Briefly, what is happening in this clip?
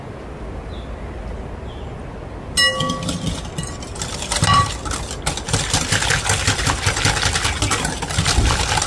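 Hand whisk beating cream with cocoa in a glass bowl.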